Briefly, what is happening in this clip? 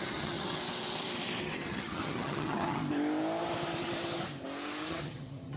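Modified cars driving off under hard acceleration, one after another.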